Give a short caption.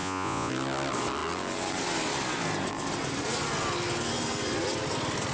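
Several dirt bike engines running and revving, their pitches rising and falling over one another.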